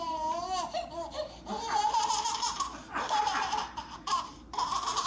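A baby squealing in a high, wavering voice, then laughing in three or four bursts.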